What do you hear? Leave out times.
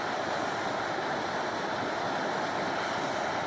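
Steady, soft rushing noise of the sea along a rocky shoreline.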